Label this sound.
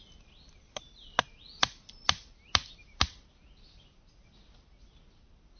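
machete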